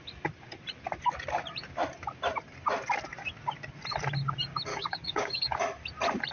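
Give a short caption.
Newly hatched native chicken chicks peeping and pecking grain off cardboard in many quick, light taps.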